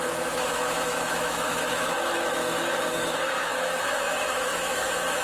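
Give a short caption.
Precision Matthews PM25MV CNC mill running steadily, a shell face mill cutting aluminium: a whir made of several steady tones.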